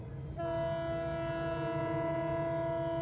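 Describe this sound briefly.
Locomotive horn blowing four long blasts over the steady rumble of a passing train. The last blast slides down in pitch before it stops, as the locomotive goes past.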